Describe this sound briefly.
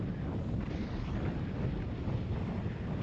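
Wind buffeting the microphone of a helmet-mounted GoPro Hero 5, a steady rushing noise heaviest in the low range.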